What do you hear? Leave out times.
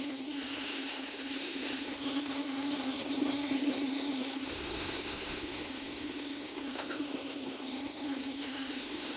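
Marinated chicken pieces sizzling on a hot grill plate: a steady hiss, with a low hum underneath.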